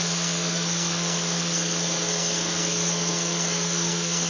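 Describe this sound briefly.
Internal grinding machine running: the workpiece turns in the chuck while the grinding spindle works inside its bore under flowing coolant, giving a steady machine hum with a thin high-pitched whine.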